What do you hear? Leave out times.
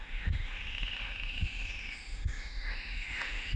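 Birds calling in the forest, a series of rising-and-falling notes, with the soft irregular thuds of footsteps on the leaf-littered forest floor.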